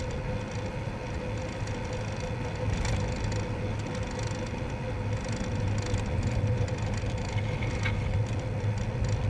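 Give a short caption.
Riding noise of a bicycle heard through a handlebar-mounted camera: a steady low rumble of tyres on wet tarmac mixed with wind on the microphone.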